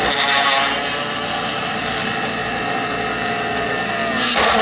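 Dremel rotary tool drilling a hole into the plastic flight deck of a model aircraft carrier kit: a steady motor whine whose pitch shifts as the bit cuts in, with a louder grinding burst near the end.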